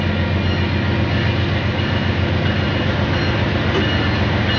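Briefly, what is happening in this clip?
Diesel freight train approaching and passing: a steady locomotive engine rumble.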